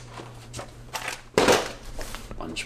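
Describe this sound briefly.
MEAT! vacuum sealer running.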